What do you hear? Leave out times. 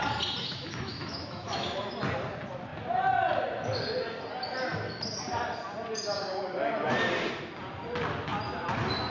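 Basketball game play on a hardwood gym floor: the ball bouncing repeatedly, mixed with indistinct shouts from the players, all echoing in the large gym.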